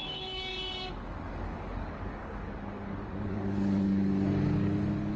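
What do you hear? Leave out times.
Street traffic: cars running past steadily.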